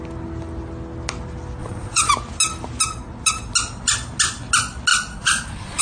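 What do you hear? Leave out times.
Squeaky plush dog toy squeaking as a puppy chews it.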